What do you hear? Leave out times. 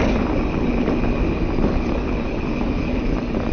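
Mountain bike descending a dirt forest trail: wind rushing over the bike-mounted microphone and tyres rolling on dirt, with frequent short knocks and rattles from the bike over bumps.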